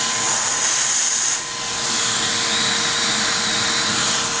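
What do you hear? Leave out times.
A Lego model steam engine running under motor drive: a steady motor whir with its plastic flywheel, connecting rod and Brown valve gear turning.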